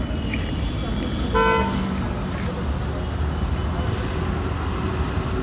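A vehicle horn gives one short toot about one and a half seconds in, over a steady low rumble.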